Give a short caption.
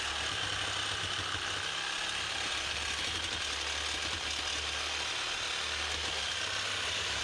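Power saw with a coarse wood-cutting blade cutting through a metal exhaust pipe, starting abruptly and running steadily without a break. The wrong blade for metal: its big teeth cut poorly.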